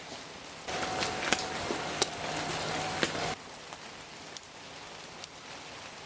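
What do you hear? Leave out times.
Steady rain falling, with scattered drops pattering.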